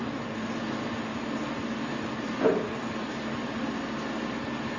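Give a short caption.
Steady running noise of workshop dust-extraction equipment, a dust collector and a ceiling-mounted air filtration unit.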